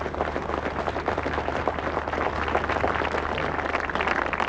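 Crowd of spectators applauding: dense, steady hand-clapping that grows slightly louder toward the end.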